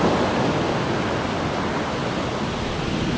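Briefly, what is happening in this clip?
Big ocean waves crashing on the shore.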